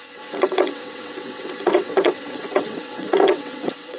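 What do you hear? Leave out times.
Hardwood strips and clamps being handled during a cutting-board glue-up: irregular wooden clicks and knocks.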